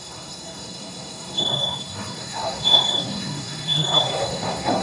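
Richmond traction elevator car travelling up with a steady low hum, and a short high floor-passing beep sounding four times about a second and a quarter apart as it passes each floor.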